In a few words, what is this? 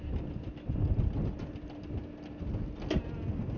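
lamb conveyor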